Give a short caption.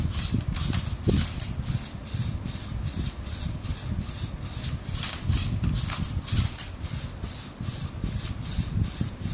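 LEGO Mindstorms EV3 Rubik's cube robot (MindCub3r) at work: its motors and plastic gears turn and flip the cube in its tray.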